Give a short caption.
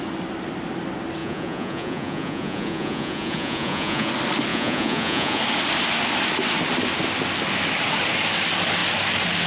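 Vehicles passing on a wet city street.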